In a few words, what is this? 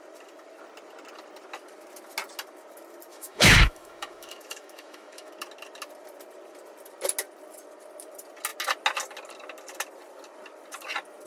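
whacks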